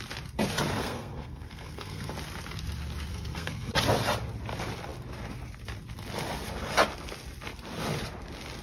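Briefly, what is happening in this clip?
Gym chalk crushed by hand.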